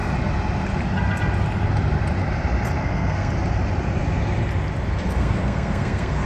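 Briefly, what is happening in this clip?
Steady low rumble of motor-vehicle traffic and engines.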